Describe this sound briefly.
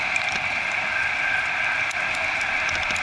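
Steady rolling noise of a dog-training cart's wheels on a dirt forest road as a four-husky team pulls it at speed.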